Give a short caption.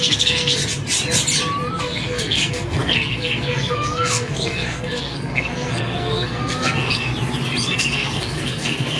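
Budgerigar chicks chirping in a quick, high, continuous chatter.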